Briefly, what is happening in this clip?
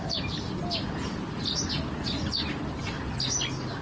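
Birds chirping: many short, high notes, often in quick runs of several, with softer, lower calls beneath.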